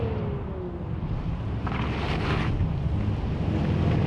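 Engine note of an R32 Nissan Skyline GT-R falling away as the car drives off into the distance. It is followed by a steady low rumble of engines idling, with wind noise on the microphone.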